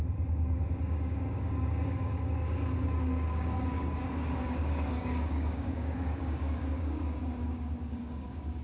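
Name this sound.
freight train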